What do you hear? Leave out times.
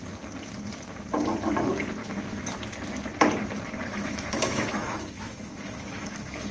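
Chicken in a thin yogurt gravy bubbling steadily as it simmers in a nonstick frying pan.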